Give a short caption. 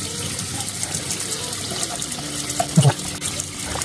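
Tap water running steadily into a kitchen sink, with small wet clicks and squelches as gloved hands pull out a catfish's innards.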